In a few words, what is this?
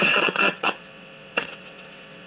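tube radio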